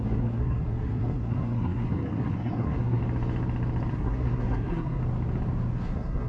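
Scania R580's V8 diesel engine running steadily, heard from inside the truck's cab; its note shifts slightly near the end.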